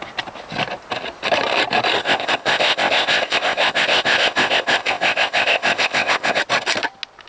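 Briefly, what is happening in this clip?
Hand saw cutting through the wooden perch peg on the front of a pine birdhouse, in quick back-and-forth strokes.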